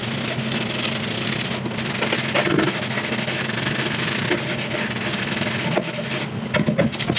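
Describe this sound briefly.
Dishes being washed by hand in a stainless steel sink: a pan scrubbed with a sponge, with scattered clinks and knocks of dishware against the sink.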